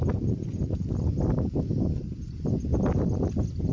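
Bullock-drawn seed drill (gorru) working through tilled soil: irregular knocks and scraping from the drill and the bullocks' steps, with a heavy low rumble underneath.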